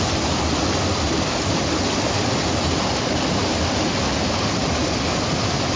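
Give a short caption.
Water rushing steadily over a river cascade, a dense even hiss.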